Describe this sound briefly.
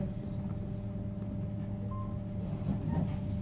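Cabin sound of a ZiU-682G trolleybus: a steady hum from its equipment.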